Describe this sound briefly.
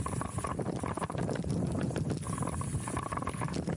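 Chromag Rootdown steel hardtail mountain bike rolling fast down a dirt singletrack: tyre noise and a constant clatter of small knocks and rattles from the bike over the trail, under a low rush of wind on the camera's microphone.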